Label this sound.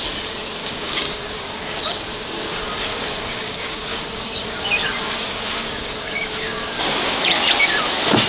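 insect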